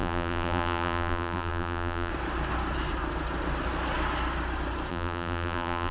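City traffic crossing an intersection, heard from inside a stationary car, over a steady low hum.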